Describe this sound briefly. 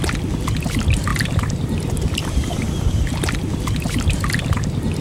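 Hands patting and smoothing wet mud in shallow water.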